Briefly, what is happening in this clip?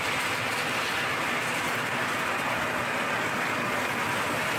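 Snack production line machinery running, including a rotating perforated stainless-steel drum: a steady, even rushing noise.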